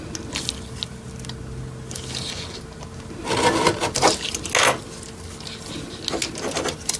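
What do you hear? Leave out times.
Wire stripper biting and pulling insulation off a bundle of black PC power-supply wires, with the wires and gloved hands rustling. Irregular short clicks and scrapes.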